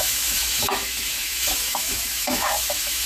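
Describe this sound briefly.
Bigfin reef squid strips stir-frying in a nonstick frying pan over high heat: a steady sizzle under irregular sharp knocks and scrapes of a wooden spatula against the pan as the food is tossed.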